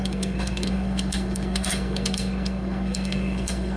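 Light, irregular clicking of a small screwdriver tip prodding and wiggling the worn bearing on a Grundfos circulator pump's rotor cartridge. The bearing has a lot of play and was being ground to pieces by debris in the heating system. A steady low hum runs underneath.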